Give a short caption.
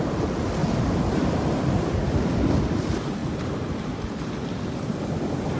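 Sea surf washing on the shore, with wind on the microphone: a steady rushing hiss that swells and eases slowly.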